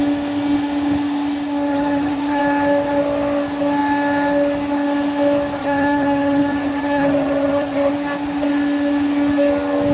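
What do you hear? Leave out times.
Two Trees TTC450 CNC router's spindle motor running with a steady whine while the bit carves into birch plywood.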